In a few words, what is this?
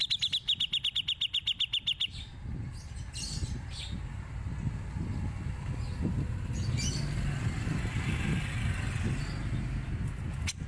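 bulbul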